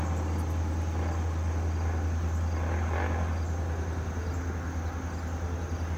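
Diesel locomotives of an approaching freight train, a steady low rumble as the train comes on.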